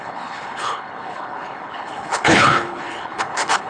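A 34 kg sledgehammer striking a large rubber tyre once, about two and a half seconds in: a single sharp, heavy thud.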